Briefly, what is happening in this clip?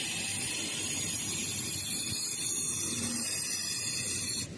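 Automated fiber laser welder running a weld cycle.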